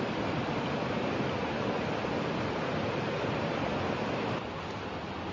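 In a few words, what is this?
river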